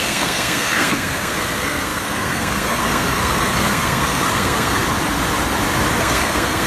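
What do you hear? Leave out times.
Air hissing steadily out of the holes of a concrete vent grate in a dam's road surface, with flip-flops laid over some of the holes.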